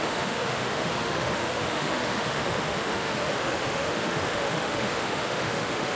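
River rushing steadily: an even, unbroken hiss of flowing water.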